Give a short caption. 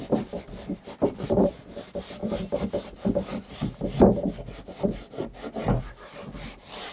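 Damp cloth rubbing and wiping over the sanded wood of a cabinet in quick, irregular strokes, with brief pauses between passes.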